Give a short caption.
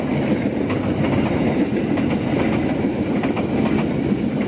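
KA Taksaka passenger train passing at speed.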